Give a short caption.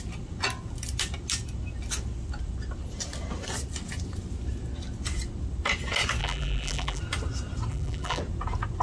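Irregular small clicks and taps of plastic and metal parts being handled during reassembly of a projector: a power connector plugged in and the main circuit board set back into the plastic case.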